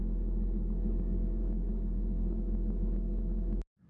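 Kenworth logging truck's diesel engine running steadily, a loud low drone heard inside the cab. It cuts off abruptly near the end and gives way to a much fainter hum.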